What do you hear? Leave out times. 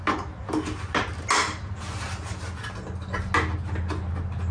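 Plastic tabs and clips of a Ram truck's factory grille insert snapping and clicking as they are pried apart with a flat screwdriver: a string of sharp, irregular clicks, a few of them loud.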